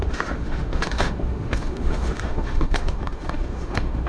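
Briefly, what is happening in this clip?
Close-miked biting and chewing of a chocolate-coated, cream-filled cake, a steady run of wet mouth clicks and smacks.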